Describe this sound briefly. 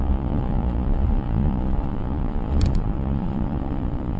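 Car collision.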